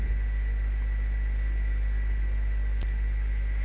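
Steady low electrical hum, the mains hum that runs under the narration, with a faint steady high tone over it and a single faint click about three seconds in.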